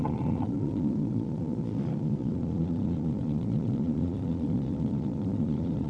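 Manitowoc 2250 crawler crane's diesel engine running at a steady speed, heard from the operator's cab while it holds a load, with a faint steady whine over the low rumble.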